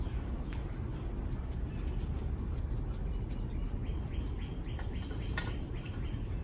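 Outdoor background noise: a steady low rumble, with a brief high bird chirp just after the start and a few faint clicks.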